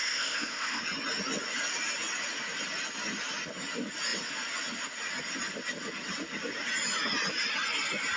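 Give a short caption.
River in full flood, its muddy torrent rushing steadily.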